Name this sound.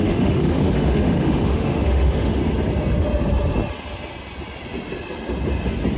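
freight train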